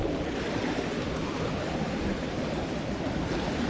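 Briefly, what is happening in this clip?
Steady wash of surf against the jetty's boulders.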